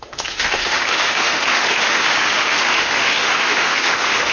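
Audience applauding, rising from quiet about half a second in and then holding steady.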